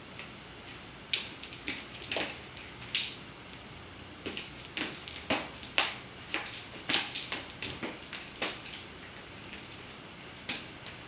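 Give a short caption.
Nunchaku being swung and twirled.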